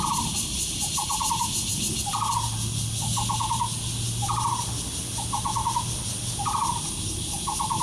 獅頭坪大橋, Emei Township - Birds and cicadas
Birds and cicadas, traffic sound, Zoom H2n MS+XY